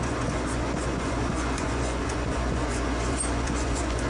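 Felt-tip marker writing block letters on a whiteboard: faint scratches and small taps as each stroke starts and ends, over a low steady hum.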